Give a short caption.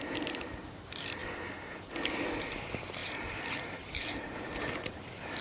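Fishing reel working against a hooked fish: irregular clicking and ratcheting from the reel as line is wound in.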